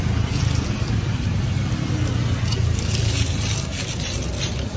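A motor vehicle's engine running close by, a low steady rumble that swells around the middle and eases off, over the faint crackle of churros dough frying in hot oil.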